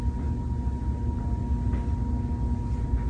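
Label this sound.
breath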